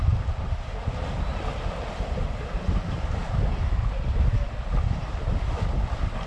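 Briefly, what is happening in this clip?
Wind buffeting the microphone in uneven gusts, with waves washing against the shore.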